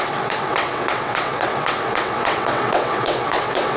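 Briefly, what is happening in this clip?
Chalk tapping against a blackboard with each stroke of handwriting.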